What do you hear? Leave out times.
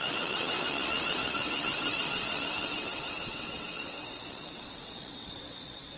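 Electric multiple unit (a Class 350 Desiro) running past on the track and moving away.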